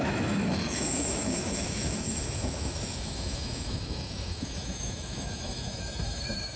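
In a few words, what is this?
train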